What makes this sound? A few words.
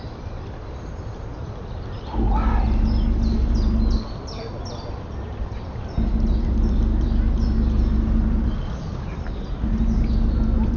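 fishing reel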